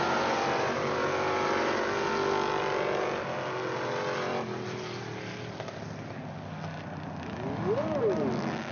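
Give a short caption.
Dirt-track stock cars racing, their engines running at speed in a dense, steady blend.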